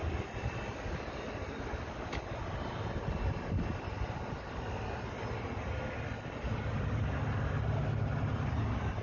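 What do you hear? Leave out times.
A motor vehicle's low, steady drone, with irregular low rumbles and thumps over it.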